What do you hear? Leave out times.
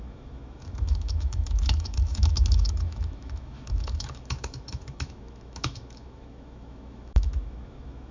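Typing on a laptop keyboard: rapid runs of key clicks in three heavy stretches, with a dull low thud under the fastest runs, alternating with slower, sparser keystrokes.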